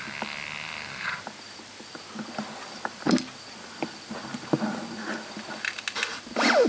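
Rhinoceros giving a high, wavering squeal near the end, over faint shuffling and small knocks on stony ground. A single sharp click about halfway through is the loudest sound.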